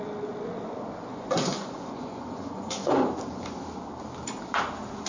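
A scrape about one and a half seconds in, then a sharp knock about three seconds in, the loudest sound here, and a lighter knock near the end.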